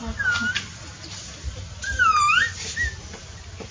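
Newborn puppy whimpering while nursing: a short high squeal about half a second in, then a louder, longer cry about two seconds in that dips in pitch and rises again, followed by a brief chirp.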